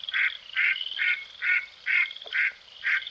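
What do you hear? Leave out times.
Redhead duck (Aythya americana) calling.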